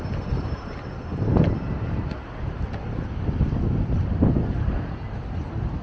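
Outdoor ambience dominated by low rumbling wind on the microphone, swelling in two gusts, about one and a half seconds in and again around four and a half seconds.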